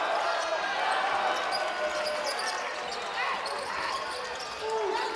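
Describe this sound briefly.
Basketball bouncing on a hardwood gym court during live play.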